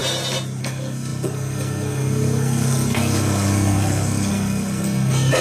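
Steady low hum of a machine motor running, with faint water sounds as a steel knife blade is dipped into a water tank. A short, louder clatter near the end.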